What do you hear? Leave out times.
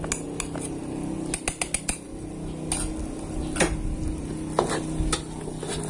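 Dried shrimp frying in chilli paste in a metal wok: a steady sizzle, with a metal spatula scraping and clinking against the wok as it is stirred.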